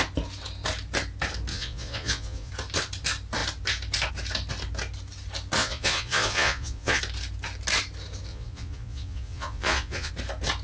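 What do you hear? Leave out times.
A deck of reading cards being shuffled by hand: many soft clicks and slaps of cards.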